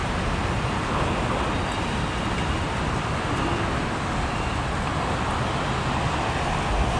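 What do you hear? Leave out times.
Riding a Sur Ron electric dirt bike through city traffic.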